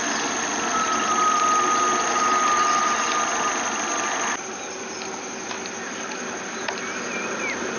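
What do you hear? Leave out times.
Steady high-pitched drone of insects in roadside forest, with faint vehicle engine sound underneath.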